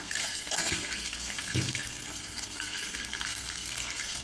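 Mustard seeds crackling and sizzling in hot sesame oil in a stainless steel kadai, the tempering stage of the cooking. A steady fine crackle runs throughout, with a couple of louder sharp pops in the first two seconds.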